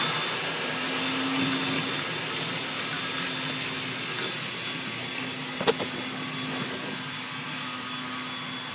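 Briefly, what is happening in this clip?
N scale model freight train running on Kato Unitrack, its motor and wheels whirring.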